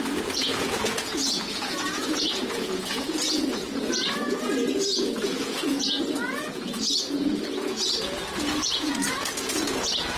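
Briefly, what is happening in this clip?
A loft of racing pigeons cooing continuously in overlapping low, warbling coos.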